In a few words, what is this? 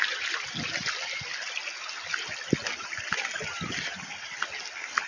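running water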